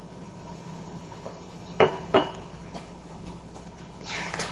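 Two sharp clinks of a hard object about half a second apart, near the middle, then a brief rustle of paper as a page of a large book is handled, over a faint low steady hum.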